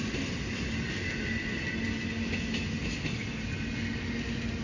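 Norfolk Southern freight train's double-stack container well cars rolling past close by: a loud, steady rumble of steel wheels on the rails.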